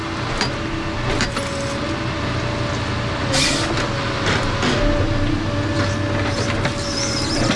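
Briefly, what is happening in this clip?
Ponsse Scorpion King forest harvester working.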